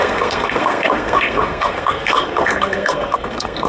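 Congregation applauding: many irregular hand claps that thin out near the end.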